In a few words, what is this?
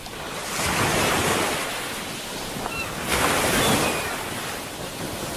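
ocean waves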